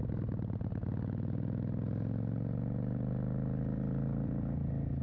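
Motorcycle engine accelerating, its pitch rising steadily for a few seconds and then holding steady.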